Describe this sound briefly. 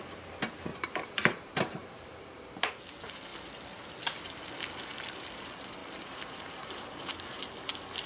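Chicken pieces sizzling in hot oil in a tiny stainless steel saucepan, stirred with a small wooden spoon.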